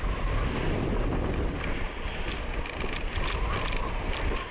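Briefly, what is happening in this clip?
Motor scooter on the move: a steady, loud wind rumble on the microphone over engine and road noise.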